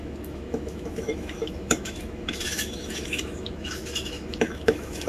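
Metal spoon stirring a soft ghee-and-rice-flour paste in a small ceramic bowl, with light, irregular clinks and scrapes against the bowl.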